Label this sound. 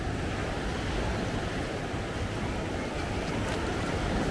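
ocean surf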